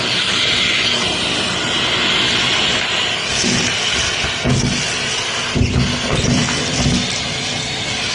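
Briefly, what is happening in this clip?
Numatic Henry Xtra canister vacuum cleaner running, its hose nozzle sucking small debris off a carpet.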